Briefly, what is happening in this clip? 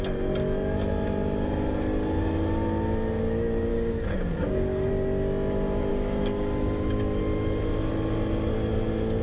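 Holden 5.0-litre V8 of a 1991 VN Commodore Group A touring car heard from inside the cabin at racing speed.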